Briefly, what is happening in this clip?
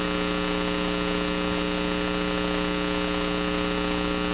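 Steady electrical mains hum with a few higher steady tones over a faint hiss; nothing else stands out.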